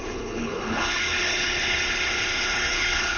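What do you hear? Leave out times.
Electric-motor-driven hydraulic gear pump of a jacking lubrication power unit running under test with a steady whine.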